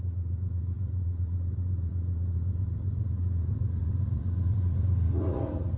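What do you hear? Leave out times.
Norfolk Southern intermodal train passing.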